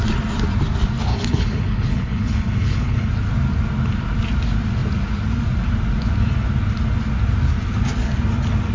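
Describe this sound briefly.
Steady low background rumble.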